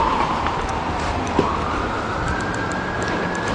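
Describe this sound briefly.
Emergency vehicle siren wailing.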